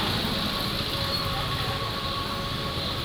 長濱村, Changbin Township - A small village in the morning
A small village in the morning, In the side of the road, Traffic Sound, Market, in the Motorcycle repair shop
Taitung County, Changbin Township, 9 October 2014